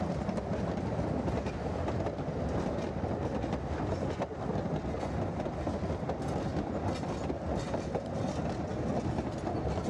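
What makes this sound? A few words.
steam train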